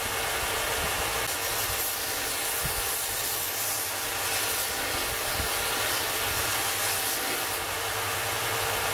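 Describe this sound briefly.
Electric belt grinder running with a steel knife blade pressed to the abrasive belt, grinding the blade: a steady grinding hiss over the motor's hum.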